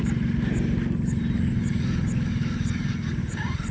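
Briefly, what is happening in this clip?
A steady low motor drone with a fast, even pulse, like a small engine running.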